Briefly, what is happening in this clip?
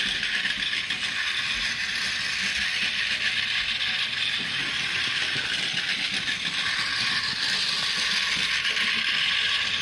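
Motorized toy train running around a plastic oval track: the steady whir of its small motor and gears.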